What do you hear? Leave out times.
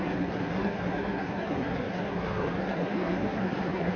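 Fishing boat's engine running with a steady, even hum.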